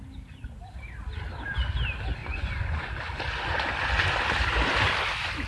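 Water splashing and swishing as a triangular hand push net is shoved through shallow floodwater over grass, building from about halfway through and easing just before the end.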